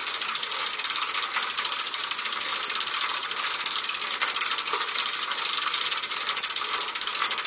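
Steady fast clicking and rattling inside a moving AmberSky Ferris wheel gondola as the wheel turns and carries it upward.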